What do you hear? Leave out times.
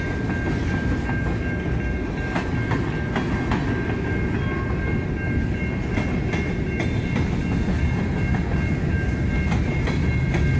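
Covered hopper grain cars of a long freight train rolling past close by: a steady rumble of steel wheels on the rails with scattered clicks and clacks, and a steady high whine running over it.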